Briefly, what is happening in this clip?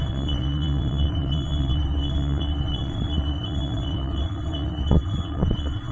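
A Skyjack SJ46JRT articulating boom lift's engine runs steadily while the boom lifts the platform. The lift's warning alarm warbles continuously between two high tones, the signal that the boom is in motion.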